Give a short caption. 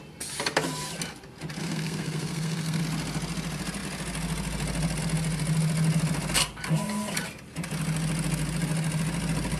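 Juki automatic pocket-setting sewing machine stitching a jeans back pocket: a few sharp clicks.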